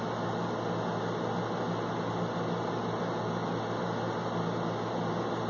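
Steady hiss with a low hum underneath, like a fan or air conditioner running; no distinct events.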